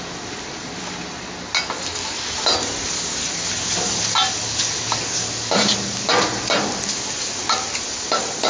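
Chicken and garlic sizzling in a dry wok with no oil. From about one and a half seconds in, a metal wok spatula scrapes and clanks against the wok about a dozen times as the food is stirred.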